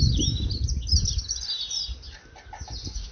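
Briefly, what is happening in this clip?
Small birds chirping and twittering in the background. Under them, low rumbles and a few knocks come from a spanner being worked on the exhaust manifold nuts of a Gardner six-cylinder diesel.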